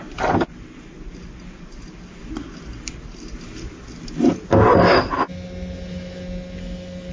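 Small handling clicks and rustles of wire and connector in an aluminium soldering jig, then a brief loud handling noise about four and a half seconds in. Then a pistol-style soldering gun is switched on and gives a steady electrical hum as it heats the XT90 connector.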